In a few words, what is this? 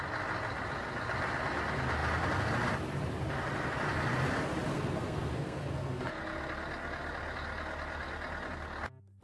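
engine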